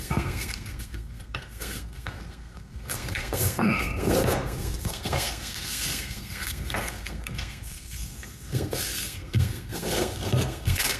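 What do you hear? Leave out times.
A sheet of paper being folded by hand on a table: irregular rustling and sliding, with short sharp crackles as fingers press the folds into creases.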